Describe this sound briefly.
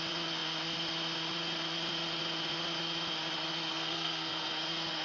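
SH PT21-P3 .21 nitro glow engine of a 1/8 buggy revving up and down in repeated throttle blips.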